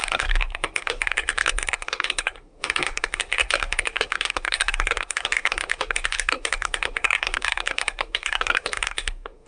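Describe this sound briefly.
Typing on a KBD67 V3 mechanical keyboard with lubed and filmed C³ Fierce Girls switches, a polycarbonate plate, PBT keycaps and a tape mod.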